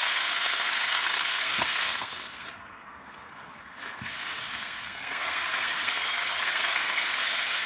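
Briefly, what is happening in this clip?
Whizz wheel firework spinning, its fountains hissing loudly and steadily.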